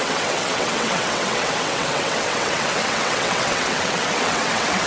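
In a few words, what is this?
stream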